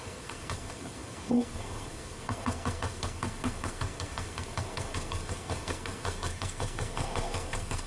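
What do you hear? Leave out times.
A paintbrush dabbing on heavy watercolour paper to stipple leaves.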